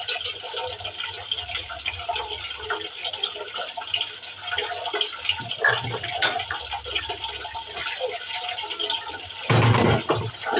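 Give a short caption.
Tap water running steadily while crockery is washed by hand, with occasional knocks and clinks of mugs and dishes against the basin.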